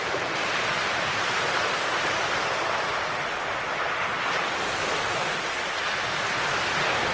waves of Nida, the sea beyond the hill
waves of Nida water and sea sounds